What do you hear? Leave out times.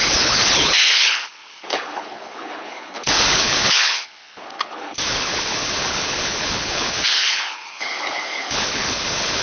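Ryobi PE1600 single-action rotary polisher running with a sponge buff on a car's painted panel, a steady hiss that cuts in and out abruptly several times, with quieter gaps between.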